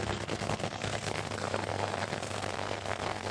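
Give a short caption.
Nitro-burning, supercharged V8 drag-racing engine running steadily at constant speed: a loud, dense noise over a steady low hum.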